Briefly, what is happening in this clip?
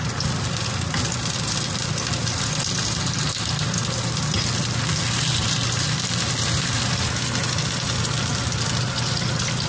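Tomato slices sizzling and crackling in hot oil in a small nonstick frying pan on a gas burner.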